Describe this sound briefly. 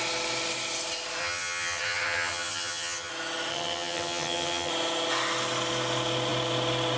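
CNC metal spinning lathe running, its forming roller rubbing against the spinning sheet-metal workpiece as it presses the flared bell shape over the mandrel. The sound is a steady ringing whine with a rasping edge.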